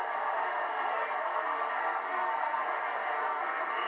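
Football stadium crowd cheering a goal, a steady even din.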